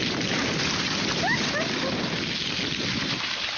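Water gushing from a large irrigation pipe and splashing down over a person and onto the wet ground: a loud, steady rushing splash.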